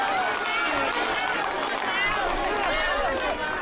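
A large crowd of pilgrims shouting and cheering, many overlapping voices calling at once.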